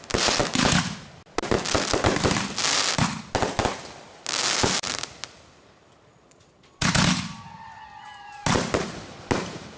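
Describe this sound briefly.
Consumer aerial fireworks finale.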